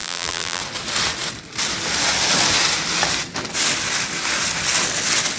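Hands kneading soil and water into mud inside a plastic sheet: the plastic crinkles and rustles and the damp soil crunches as it is worked, in a continuous rustle with two brief pauses.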